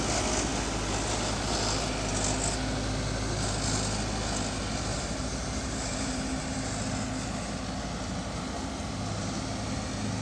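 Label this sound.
construction machinery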